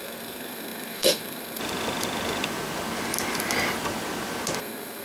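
Metal lock picks working inside a padlock's keyway: a sharp click about a second in, then a few fainter ticks and a brief scrape as the pick rakes the pins.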